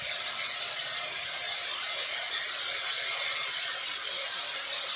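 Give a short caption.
Homemade helicopter's engine running with its main and tail rotors spinning on the ground: a steady, loud whirring noise with a strong high hiss.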